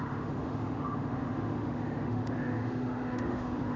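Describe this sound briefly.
A vehicle engine running steadily while driving, heard from on board as an even, deep drone.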